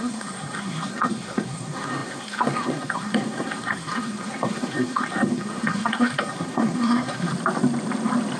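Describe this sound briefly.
A paddle working through water on a small paddled craft: many small splashes and drips at irregular moments over a steady low wash of moving water.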